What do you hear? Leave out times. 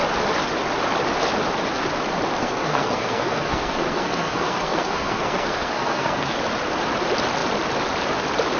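Shallow rocky river running fast over stones: a steady rush of water.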